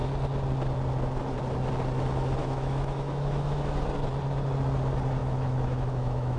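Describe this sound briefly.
Motorcycle engine running at a steady cruise.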